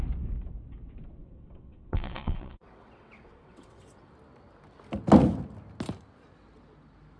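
A BMX bike knocking and clattering against a plastic playground slide as it rides onto it and drops off: a few separate sharp knocks, the loudest about five seconds in, followed by a sharp click.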